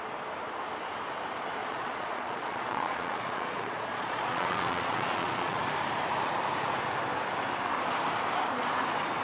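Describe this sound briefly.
Jet engines of an Airbus A330-900 (Rolls-Royce Trent 7000) running as the airliner taxis on the runway.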